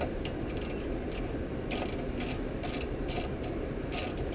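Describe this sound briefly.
Gas furnace's blower running steadily in its cool-down cycle, while many quick, irregular metallic clicks and ticks come from hand-tool work on the gas valve's fittings.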